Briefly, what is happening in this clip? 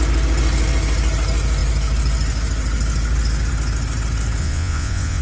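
The V8 engine of a 1953 Ford F100 pickup idling steadily.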